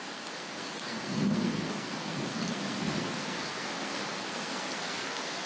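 Heavy rain falling on a river's surface, a steady hiss, with a low rumble swelling and fading about a second in.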